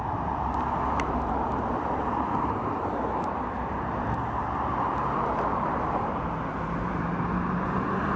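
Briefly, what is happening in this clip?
Road traffic at a signalled intersection.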